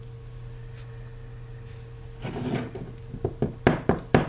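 A disassembled iPhone 4S being handled on a wooden work surface, over a steady low hum. A brief scrape comes about halfway through, then a quick series of about five sharp taps and clicks of the phone against the board near the end.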